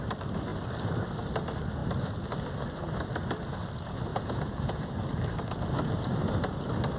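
Wind buffeting the microphone outdoors: a steady low rumble with many scattered crackles and clicks.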